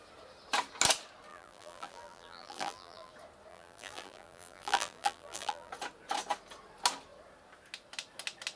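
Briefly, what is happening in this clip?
Irregular sharp clicks and knocks of the dismantled Canon NP-3025 copier's plastic and metal casing being handled, while its control panel is pressed and a side panel is pulled off. Later on there are a few short, high, fluttering sounds.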